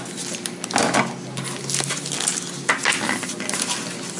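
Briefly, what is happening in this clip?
Cardboard and plastic packaging being handled: an irregular run of sharp clicks, crackles and rustles over a faint steady hum.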